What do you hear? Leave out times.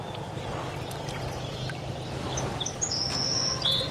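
Birds chirp now and then over a steady low hum.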